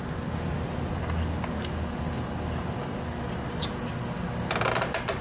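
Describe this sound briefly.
Light clicks and taps of a plastic GM instrument cluster being handled while its gauge needles are pressed back onto the stepper motor shafts, coming singly and in short clusters.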